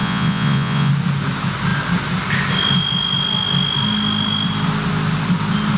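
Electric fencing scoring machine sounding its steady high tone for about two seconds, the signal of a registered hit, after a sharp click. A steady low hum runs underneath.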